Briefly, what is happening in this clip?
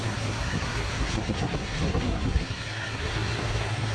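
1964 Dodge Dart GT's slant-six engine idling steadily while still warming up, its thermostat not yet open.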